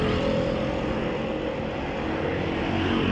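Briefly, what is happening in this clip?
A stream of motor scooters riding past one after another, each engine note swelling and bending in pitch as it goes by, with a car passing among them.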